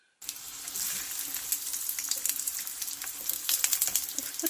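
Dumplings sizzling and crackling as they pan-fry in oil in a nonstick frying pan, with many small pops of spattering oil. It starts abruptly just under half a second in.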